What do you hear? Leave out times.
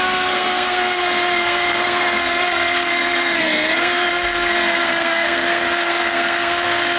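DeWalt DCCS620 20-volt brushless battery chainsaw cutting a wooden post: a steady electric motor whine that rises in pitch as it spins up and sags slightly when the chain bites.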